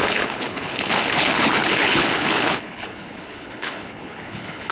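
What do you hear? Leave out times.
Clothing and a plastic bag rustling and crinkling as they are handled and packed into a cardboard box.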